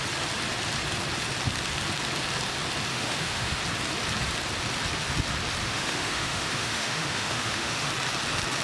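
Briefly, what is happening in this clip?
Chunks of buffalo meat sizzling steadily in hot fat in a pot.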